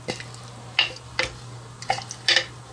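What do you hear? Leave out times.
Wooden spoon scraping and tapping against a plastic food-chopper bowl as puréed salsa is scooped out.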